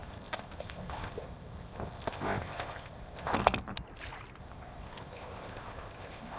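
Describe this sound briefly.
Water splashing and lapping against the hull of a plastic Rainbow Oasis 430 kayak as it is paddled, with uneven paddle splashes.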